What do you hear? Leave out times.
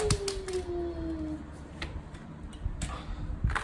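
Hard plastic toys clattering and knocking together in a plastic basket as a hand rummages through them.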